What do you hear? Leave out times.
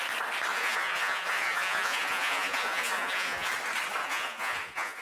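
Audience applauding at the close of a speech.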